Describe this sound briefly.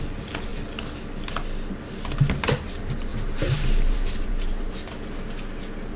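Sparse light clicks and taps of gloved hands working at a desk.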